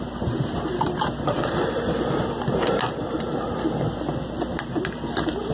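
Scattered small clicks and taps from hands handling battery leads, clips and small tools on a workbench, a few seconds apart, with the sharpest click about two and a half seconds in.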